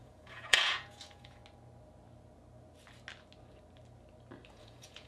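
A plastic pouch of warmed jalapeño Velveeta cheese sauce torn open with one short, sharp rip about a second in, then faint crinkling and squishing as the sauce is squeezed out.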